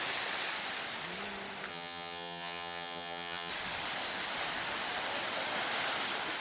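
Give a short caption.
Sea surf washing over rocks and onto a beach: a steady rushing noise that swells and eases.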